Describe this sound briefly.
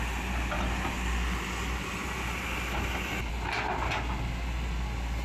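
Diesel engines of hydraulic crawler excavators running steadily as the machines work in deep mud, with a few short knocks and squeals from the working machines.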